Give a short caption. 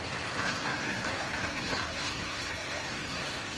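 Battery-powered plastic toy trains, a TOMY Thomas engine and a Tomica CT2000 City Train, running on plastic track with a steady motor whir and rattle of wheels over the track joints.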